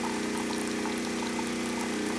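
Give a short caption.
Westinghouse WPRO8500 portable generator's single-cylinder engine running steadily under heavy load.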